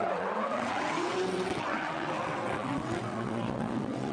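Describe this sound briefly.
Drift cars' engines revving hard, the pitch climbing and dropping again and again as the cars slide, over the hiss and squeal of spinning tyres.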